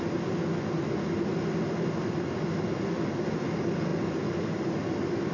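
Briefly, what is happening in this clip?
Steady drone of a Cessna P210 Centurion's turbocharged six-cylinder engine and propeller, heard from inside the cabin in flight.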